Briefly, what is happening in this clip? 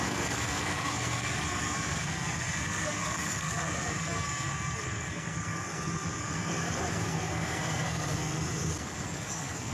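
Indistinct voices over steady outdoor noise.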